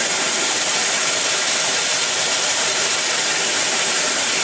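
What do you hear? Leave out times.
Steady, even hiss with no distinct knocks or clinks.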